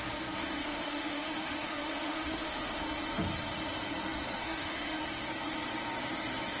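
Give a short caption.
Steam hissing steadily in the cab of a vertical-boilered steam shunting locomotive as the steam heat valve is opened gently.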